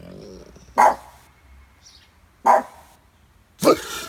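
Dogue de Bordeaux barking: three single deep barks, spaced a second or more apart.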